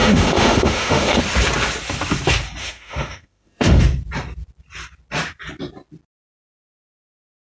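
Car door slammed shut about four seconds in, after a few seconds of rustling and shuffling as someone climbs out of the car. A few light clicks and knocks follow.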